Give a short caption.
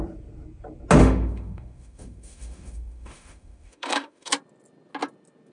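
Metal tools being set into a 3D-printed PLA tool rack on a lathe.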